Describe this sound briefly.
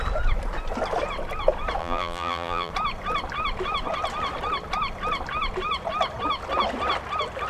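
A flock of birds calling.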